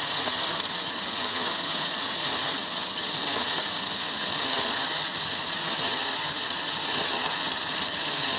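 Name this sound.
welding arc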